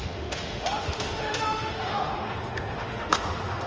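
Badminton rally: several sharp cracks of rackets striking the shuttlecock, the loudest a little after three seconds in. Court shoes squeak on the mat in between, over steady crowd noise in a large hall.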